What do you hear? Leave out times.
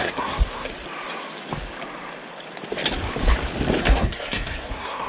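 Irregular scuffs, knocks and thumps of boots and a motorcycle being moved over rocks and scrub on a riverbank, over the steady rush of a shallow river.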